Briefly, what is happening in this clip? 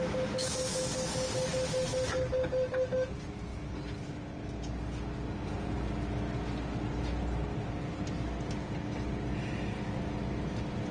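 Inside an MTR M-Train.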